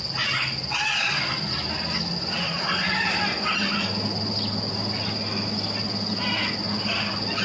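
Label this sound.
macaw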